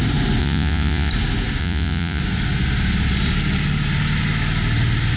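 Steady low rumble of background noise, with no distinct events standing out.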